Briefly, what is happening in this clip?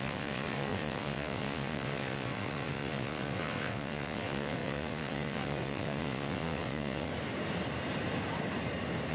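Norfolk Southern intermodal train of flatcars carrying truck trailers rolling past, with continuous wheel-on-rail rumble.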